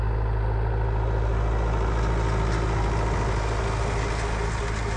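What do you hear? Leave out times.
David Brown tractor engine running steadily as it pulls a rotary hay bob through cut hay, with scattered clicks and rattles over the engine note.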